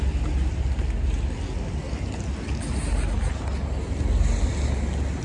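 Wind buffeting the microphone: a low rumble that rises and falls, over a steady background hiss.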